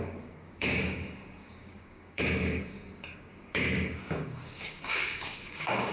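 A hammer striking the end of a screwdriver whose tip is held against glazed ceramic wall tile: three sharp metallic taps about a second and a half apart, each with a short ringing. Smaller knocks and rustling follow near the end.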